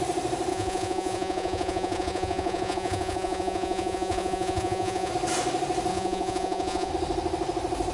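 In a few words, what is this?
motor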